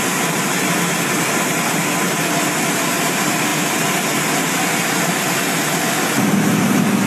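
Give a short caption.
Rice mill machinery running steadily, with grain streaming down metal chutes.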